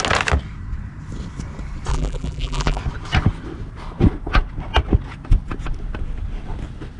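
A brief rustle, then a scattered series of sharp light clicks and knocks from hands and multimeter probes working around a car battery under the hood, over a low steady background rumble.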